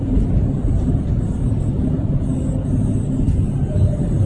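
Steady low rumbling rush of fast-flowing muddy floodwater pouring through a flooded street.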